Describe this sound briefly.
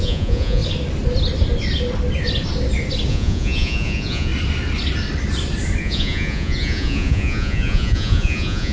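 Small birds chirping in many short, quick calls over a faint steady background noise.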